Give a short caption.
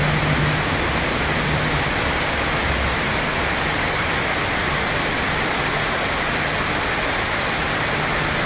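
Heavy rain falling as a steady hiss. Under it.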